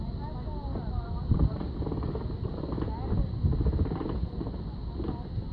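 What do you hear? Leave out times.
Busy sidewalk sound: indistinct voices of people talking close by over a steady low rumble, with a few sharp clicks.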